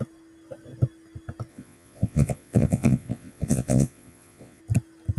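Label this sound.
computer keyboard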